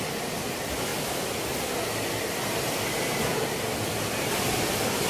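Typhoon wind, a loud steady rushing noise that grows a little louder toward the end.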